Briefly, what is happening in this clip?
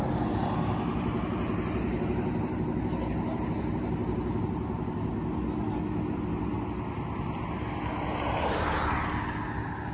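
Steady rumble of idling vehicle engines and road traffic.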